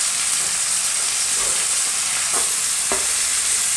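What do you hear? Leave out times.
Diced brinjal, tomato and green chilli sizzling as they fry in a kadai, with a steady hiss. A metal slotted spatula stirs them, scraping and tapping against the pan now and then.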